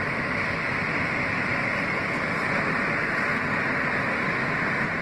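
Steady rushing running noise of an R160B subway car moving along the track, heard from inside the car: wheel-on-rail and air noise at an even level throughout.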